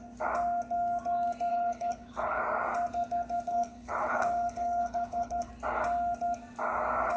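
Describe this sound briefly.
Morse code sent by side-swiping a 1963 Vibroplex Lightning Deluxe key: a steady-pitched sidetone beeps in dots and dashes, with sharp mechanical clicks from the key's lever against its contacts. A steady low hum sits underneath.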